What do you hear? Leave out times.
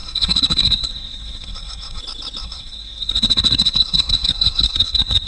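Crickets singing: a steady high trill throughout.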